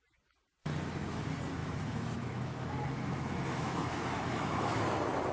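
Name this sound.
traffic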